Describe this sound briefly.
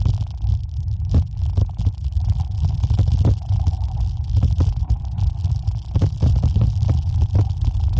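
Wind buffeting the microphone as a heavy, continuous low rumble, over the crunch and rattle of a mountain bike's tyres and frame running fast down a rough gravel track, with many small clicks and knocks.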